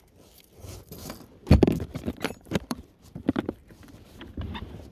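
Fishing lures and hooks clicking and rattling as they are handled over an open plastic Plano tackle box. Sharp, irregular clicks and knocks, the loudest about two seconds in.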